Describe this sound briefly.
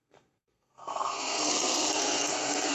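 Aerosol can of whipped cream spraying.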